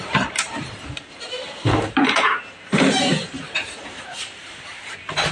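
Cloth dusting a wooden shelf and stereo speakers, with a few light knocks as things on the shelf are bumped and two short vocal sounds in between.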